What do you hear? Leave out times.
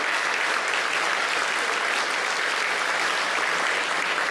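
Audience applauding steadily.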